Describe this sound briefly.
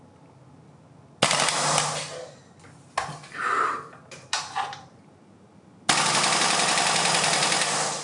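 VFC FN FNC gas blowback airsoft rifle firing in bursts, its bolt cycling with each shot.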